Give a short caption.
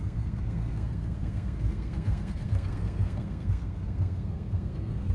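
Cabin noise in a Boeing 777-200ER slowing on the runway after touchdown: a loud, steady low rumble of the wheels and GE90 engines that eases off slowly.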